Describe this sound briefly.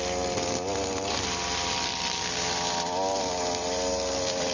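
Two-stroke Echo string trimmer running at cutting speed while its line cuts long grass, the engine pitch dipping and recovering several times.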